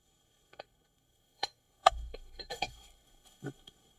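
Stoneware bowls handled and set down: a couple of light clicks, then a heavy knock with a dull thud about two seconds in, followed by several smaller clinks and clatters.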